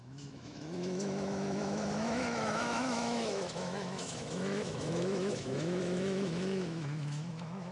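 Yamaha 600cc motorcycle engine in an off-road buggy, revving hard with its pitch rising and falling again and again. It starts quieter and becomes loud about half a second in, as the buggy comes close.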